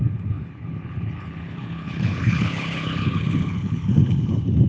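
Engine running steadily with a low rumble, joined by a rushing hiss that swells and fades about two to three and a half seconds in.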